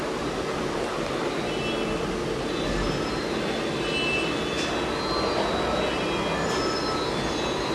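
Steady low background rumble, with faint brief high-pitched tones scattered through it from about two seconds in.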